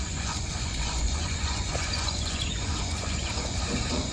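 Outdoor river ambience: a steady low rumble and hiss with a few faint scattered clicks.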